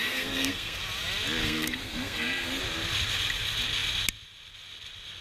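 KTM 250 EXC two-stroke enduro motorcycle engine revving hard and falling back again and again as the rider accelerates and shifts, heard from on the bike. About four seconds in, the sound drops suddenly to a quieter, duller engine note.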